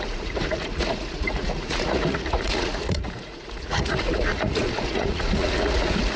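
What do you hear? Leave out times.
Rapids rushing around a canoe as it runs them.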